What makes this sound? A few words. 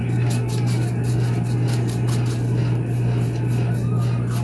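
paintbrush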